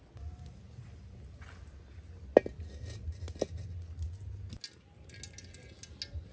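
A metal wok clinks twice, about a second apart, as it is set down on the bricks over a wood fire. Near the end, oil starts to crackle and sizzle as it heats in the wok.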